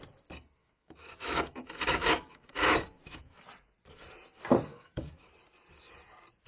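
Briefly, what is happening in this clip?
Carving knife paring cottonwood bark in short separate cuts.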